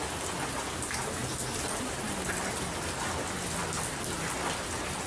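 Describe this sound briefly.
Steady rain with many sharp drop ticks, an even noise that does not change.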